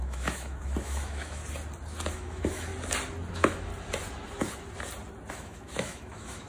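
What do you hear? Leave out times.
Metal spoon stirring and scraping a damp, crumbly dough mixture in a ceramic bowl, with irregular light clicks and taps of the spoon against the bowl.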